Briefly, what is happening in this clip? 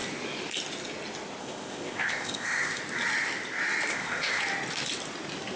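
Close-miked eating sounds of a man eating rice and fried hilsa fish by hand: wet chewing and sharp lip smacks at an irregular pace, with his fingers mixing rice on the plate.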